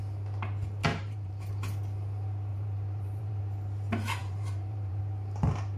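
Chef's knife knocking a handful of times on a bamboo chopping board, scattered single taps rather than a chopping run, as chopped fresh sage is gathered and scooped onto the blade. A steady low hum runs underneath.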